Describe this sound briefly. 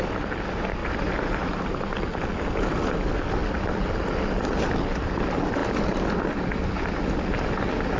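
Mountain bike rolling along a rough trail: steady tyre noise with scattered clicks and rattles from the bike, and wind buffeting the microphone.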